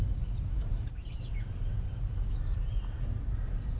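Small aviary birds chirping in brief high calls, with a few short sweeping notes, over a steady low rumble on the microphone; a single sharp click about a second in.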